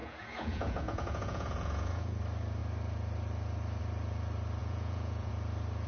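Silent-canopy 15 kVA generator set being started: the starter cranks briefly, the engine catches within about a second, revs up, and from about one and a half seconds in settles into a steady run.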